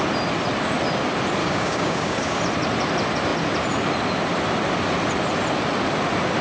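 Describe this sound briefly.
Steady rush of flowing water, as from a river weir.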